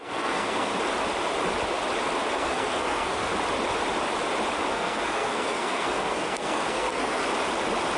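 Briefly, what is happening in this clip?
Fast creek water rushing over rocks through riffled pocket water, a steady rush.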